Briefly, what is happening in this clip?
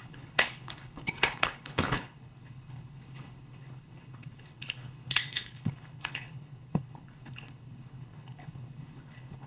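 Close-up eating sounds: king crab shell clicking and cracking as the meat is pulled out by hand, with wet, sticky mouth and chewing sounds. A steady low hum runs underneath.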